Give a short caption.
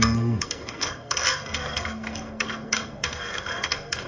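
Small metal tripod parts clinking and scraping in the hands, irregular light clicks that come thick and fast, as hardware and a washer are worked off the steel tripod's central rod.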